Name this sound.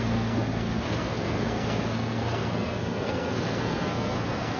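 sea waves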